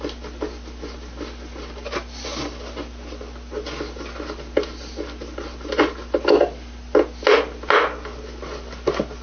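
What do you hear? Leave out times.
Hand screwdriver driving a wood screw into old pallet-wood boards: irregular clicks and short scrapes of the driver tip and screw working into the wood, with brief creaks now and then.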